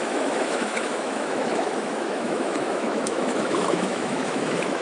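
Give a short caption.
Shallow river current running over a cobble riffle around wading legs: a steady rush of water, with a few faint clicks.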